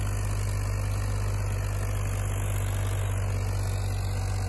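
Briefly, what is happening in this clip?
Powertrac Euro 50 tractor's three-cylinder diesel engine running steadily under load while pulling a disc harrow, a deep, even engine note with no change in speed.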